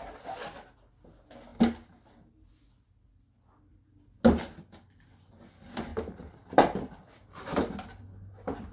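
Sharp knocks of a short knife striking a cardboard box, with cardboard handled between strikes. There is one knock near two seconds in, the loudest about four and a half seconds in, and a quick run of several more after that.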